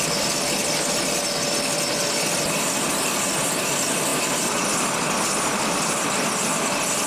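Steady mechanical rushing noise of a White 9800 planter's row units being pulled through crop stubble, heard close up from the toolbar. A faint thin whine fades out about three seconds in.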